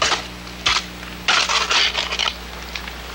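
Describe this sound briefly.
A shovel digging into earth.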